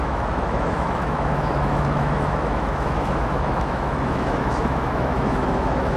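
British Rail Class 08 diesel-electric shunter's English Electric six-cylinder diesel engine idling: a steady low drone.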